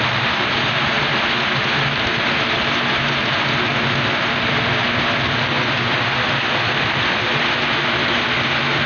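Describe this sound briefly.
Pork and banana pieces sizzling steadily in a hot pan as the stofado sauce cooks down to a thick glaze.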